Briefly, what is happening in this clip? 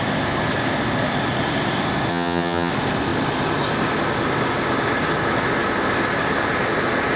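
Large mobile crane's diesel engine running steadily, an even engine drone with faint steady hums and no sudden changes.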